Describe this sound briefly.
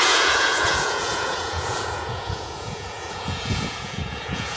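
Jetcat P160 turbine of a Boomerang Taurus RC jet on a fast pass.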